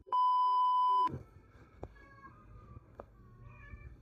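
A loud, steady high-pitched beep about a second long, a censor bleep laid over the sound track, followed by faint slowly falling tones and a few light clicks.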